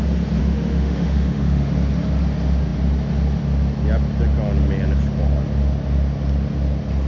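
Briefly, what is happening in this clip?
Large diesel engine of a fishing boat passing through the inlet: a steady low, evenly pulsing throb.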